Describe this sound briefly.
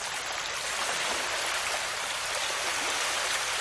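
Small waves washing on a beach.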